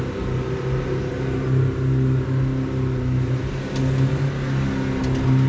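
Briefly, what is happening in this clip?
Land Rover four-wheel drive's engine running low and steady.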